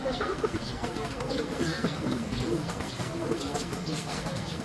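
Birds calling, one a high chirp repeated about twice a second, over a low, irregular murmur.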